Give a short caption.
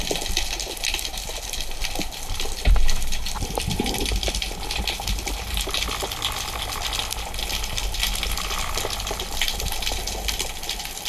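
Underwater sound through a camera housing during a freedive.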